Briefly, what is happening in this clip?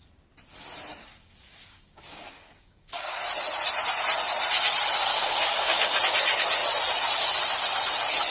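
Foam sprayer hissing steadily as it lays soapy foam over a wet carpet.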